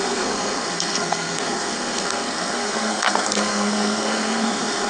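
Steady room hiss like a running fan, with two small clicks, one about half a second in and a sharper one about three seconds in.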